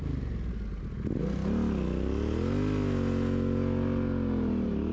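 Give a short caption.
Yamaha Ténéré 700's parallel-twin engine running under load, revs rising and falling over and over with the throttle.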